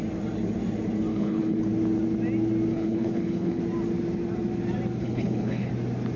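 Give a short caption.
Steady cabin noise of a Boeing 767-300ER taxiing: a constant low engine hum.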